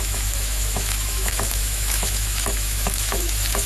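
Spatula stirring cooked rice with spices in a hot oiled pan: a steady light sizzle with scattered clicks and scrapes of the spatula against the pan.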